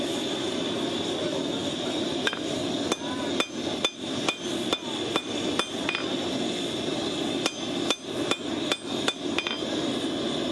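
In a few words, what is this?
hammer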